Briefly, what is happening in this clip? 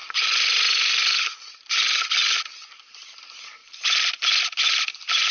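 Airsoft electric gun (VFC MK18 Mod1 replica) firing.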